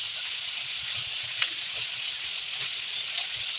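Thick curry sizzling in a dark wok as it is stirred with a spatula, a steady quiet hiss with one light click about one and a half seconds in.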